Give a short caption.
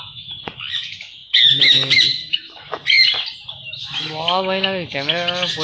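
A flock of parrots and small cage birds chirping continuously.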